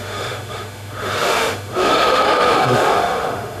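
A man breathing heavily close to the microphone: a short breath about a second in, then a longer one of nearly two seconds.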